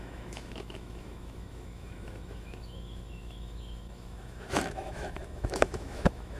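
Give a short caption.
Footsteps through dry leaf litter on a forest floor.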